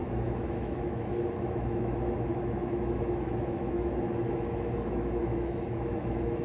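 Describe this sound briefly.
Singapore MRT Circle Line metro train running between stations, heard from inside the carriage: a loud, steady rumble with an even two-note motor whine that holds constant.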